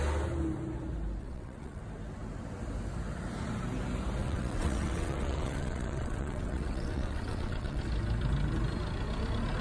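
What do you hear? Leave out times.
Riding in a moving mini bus with the window open: engine running and road and traffic noise, with heavy low rumble from the wind at the window.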